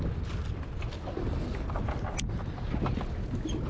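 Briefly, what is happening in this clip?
Wind buffeting the microphone on an open boat, a steady low rumble.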